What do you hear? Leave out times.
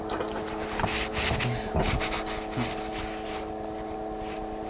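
A steady hum of several held tones.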